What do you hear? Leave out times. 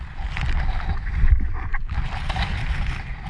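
Underwater water noise picked up through an action camera's housing as a freediver moves.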